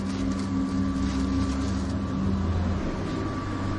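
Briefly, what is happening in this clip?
Steady low machine hum of shop equipment.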